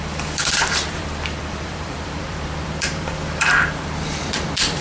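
Torque wrench and socket on the 6 mm timing chain guide bolts, being tightened to 10 Nm: a few sharp metallic clicks and taps, a short cluster about half a second in, then more spaced out, bunching toward the end where the loudest falls.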